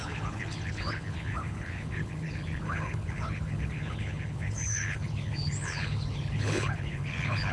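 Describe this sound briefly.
Birds calling: many short, overlapping calls over a steady low hum.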